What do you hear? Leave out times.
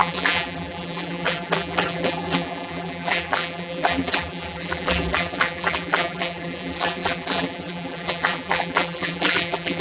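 A deck of tarot cards being shuffled by hand.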